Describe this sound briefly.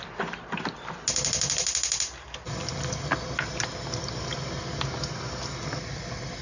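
A wooden spoon knocks and scrapes in a stainless steel bowl as sauce is stirred.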